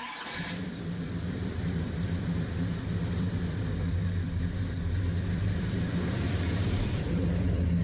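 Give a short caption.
1979 Chrysler Cordoba's 360 V8 running.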